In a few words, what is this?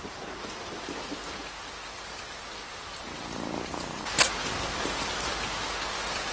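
hiss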